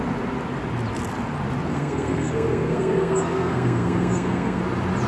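A motor vehicle's engine running steadily, a continuous low hum.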